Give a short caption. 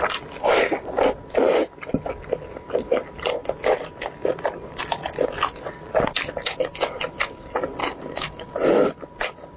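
Close-miked eating of braised pork knuckle: wet biting and chewing, with many quick smacks and clicks.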